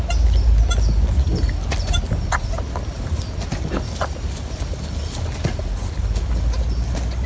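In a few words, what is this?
goat kid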